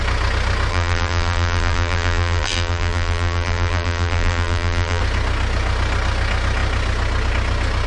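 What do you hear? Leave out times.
Branson 3725H tractor's diesel engine running steadily.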